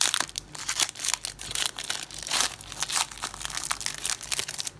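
Foil wrapper of a Panini Prizm football card pack crinkling and tearing as it is pulled open by hand, in a run of rapid irregular crackles that thins out near the end.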